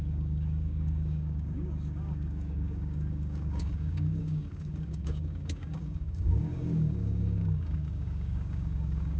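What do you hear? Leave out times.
Buick Grand National's turbocharged V6 running steadily, heard from inside the cabin on the move.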